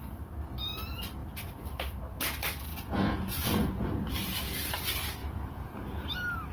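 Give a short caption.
Young kittens mewing, hungry.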